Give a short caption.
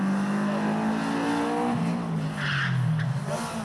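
A Honda Civic hatchback's engine revving hard and dropping back again and again as it is driven flat out around a tight course, with tyres squealing through several of the turns.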